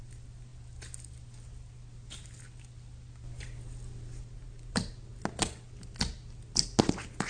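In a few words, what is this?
slime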